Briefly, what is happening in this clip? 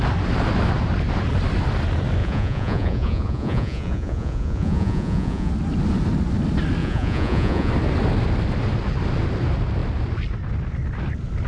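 Loud, steady wind rumble and buffeting on the microphone of a camera carried by a speed-wing pilot in flight, from fast airflow in strong wind.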